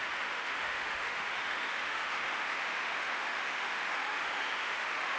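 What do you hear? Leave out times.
Large lecture-hall audience applauding, a dense, steady ovation that keeps going without letting up.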